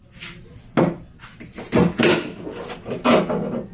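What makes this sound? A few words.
knife chopping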